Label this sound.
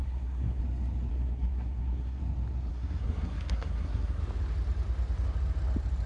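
SUV engine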